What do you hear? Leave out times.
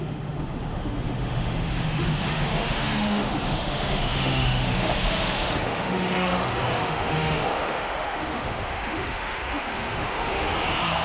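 Steady rush of wind and road noise from riding an e-bike, with a low hum that comes and goes.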